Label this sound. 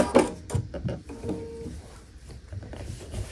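sewing machine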